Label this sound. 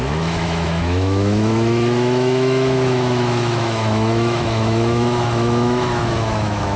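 snowmobile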